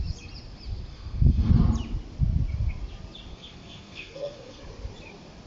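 Short, high chirping calls come in scattered bursts, some sliding in pitch. A few low dull thumps on the microphone fall in the first half.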